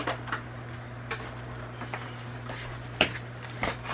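Short clicks and knocks of a plate and utensils being handled on a kitchen counter, a few scattered through and the loudest cluster about three and a half seconds in, over a steady low hum.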